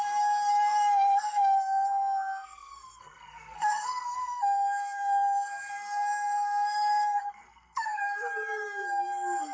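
Two huskies howling together in long, loud held notes that glide up and down in pitch. The notes break and restart about three and a half and seven and a half seconds in. Near the end a second, lower howl slides steadily downward under the main one.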